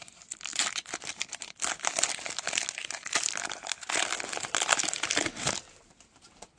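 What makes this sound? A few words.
foil wrapper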